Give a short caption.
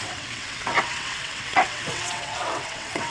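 Sliced raw onions sizzling in hot oil in a metal kadhai while being stirred with a spatula.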